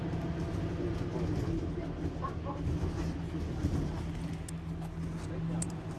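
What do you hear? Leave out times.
Mercedes-Benz Citaro C2 Hybrid city bus's diesel engine idling while standing at a stop.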